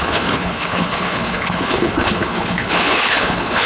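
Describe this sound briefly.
A pizza-cutter wheel rolling through crisp baked pizza crust with light crunching and clicks.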